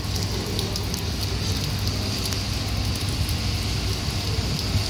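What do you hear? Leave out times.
Very heavy rain falling on a street and nearby surfaces: a steady hiss, dense with crackling drop impacts close by.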